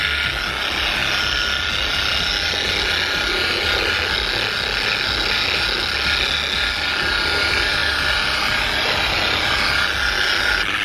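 Electric eccentric (random-orbital) polishing machine running steadily with a foam pad on a scooter's painted bodywork, a continuous motor whirr with a faint steady whine.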